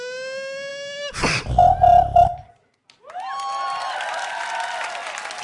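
Beatboxing into a handheld microphone. A long held tone glides up and then holds, followed by a deep bass hit with a buzzing note. After a brief break, another tone rises and is held as the routine closes.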